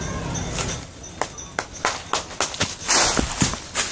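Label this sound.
knocks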